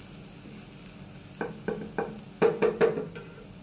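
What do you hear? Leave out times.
Minced garlic sizzling in a nonstick frying pan as a spatula stirs it, tapping and scraping against the pan.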